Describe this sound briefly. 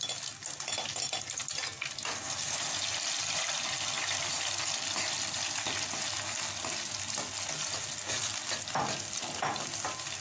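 Egg and bread batter frying in hot ghee in a steel pot, sizzling steadily while a spatula stirs it.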